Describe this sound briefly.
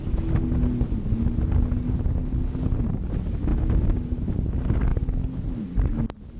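Jet ski engine running at speed, its pitch dipping and climbing back again and again as the throttle is eased and opened, with heavy wind buffeting the microphone.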